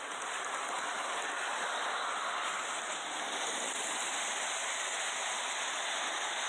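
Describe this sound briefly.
Gauge 1 live-steam model train running past on the garden track.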